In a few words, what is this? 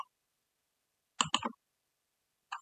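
computer mouse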